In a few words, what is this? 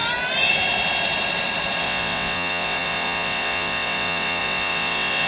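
hub motor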